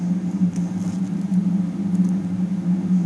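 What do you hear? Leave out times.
A steady low hum, with a few faint ticks.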